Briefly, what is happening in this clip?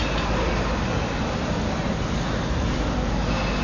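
Mercedes-Benz SLR McLaren's supercharged V8 running with a deep, steady rumble as the car pulls slowly away, mixed with street traffic noise.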